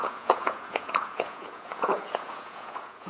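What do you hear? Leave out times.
Quick, irregular soft thuds and taps of several people's feet landing on exercise mats and the floor during mountain climbers.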